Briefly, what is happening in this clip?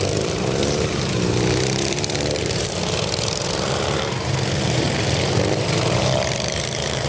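Several racing riding lawn mowers' small gasoline engines running together, revving up and down as they race around the track.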